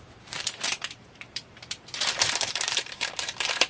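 Plastic packaging crinkling and crackling as it is handled, sparse at first and getting busier from about two seconds in.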